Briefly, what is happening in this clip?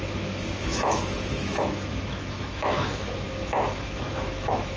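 Kitchen knife chopping potato slices on a plastic cutting board.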